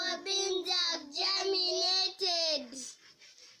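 Young children singing in short phrases of held, gliding notes, which stop about three seconds in.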